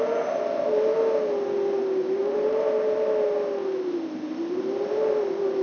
Whistling Wind in Window 3 RX
Winter wind whistling through a crack in the window. Cleaned up a few thumps in iZotope RX.